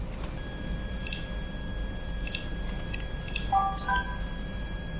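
A few faint computer mouse clicks over a faint steady electrical hum.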